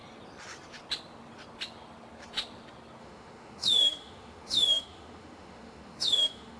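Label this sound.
bald eagle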